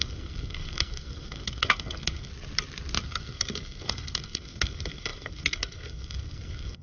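Open fire burning with irregular sharp crackles over a low steady rumble, cutting off abruptly near the end.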